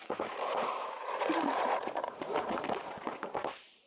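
Paintball markers firing: scattered sharp pops at irregular intervals, some in quick pairs, over a steady rushing noise.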